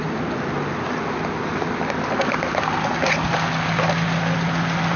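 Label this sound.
vehicle engine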